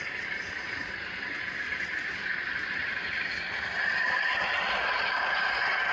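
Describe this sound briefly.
Model railway locomotives running on the layout: a motor whine that changes pitch over rattling wheels and track.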